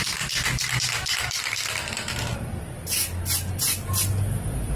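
Aerosol can of clear spray paint hissing in short bursts as a coat is sprayed over a small RC receiver circuit board to waterproof it: a rapid run of quick squirts for the first couple of seconds, then four separate short squirts.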